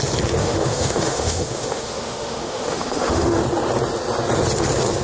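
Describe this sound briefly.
Vacuum cleaner running while its nozzle sucks up a mix of sand, confetti, sequins and plastic bits from carpet, the debris crunching and rattling into the hose.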